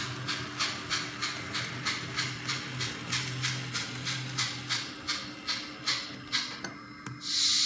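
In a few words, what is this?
model train sound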